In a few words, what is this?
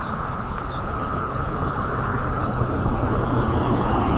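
ambient rumble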